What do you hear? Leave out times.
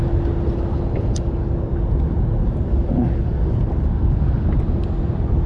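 A small boat's motor running at a steady hum, with wind rumbling on the microphone.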